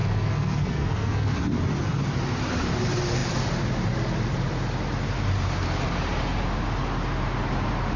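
Steady road traffic on a busy city street: engines running with a low rumble as a double-decker bus and a motorbike pass close by, with a brief hiss about three seconds in.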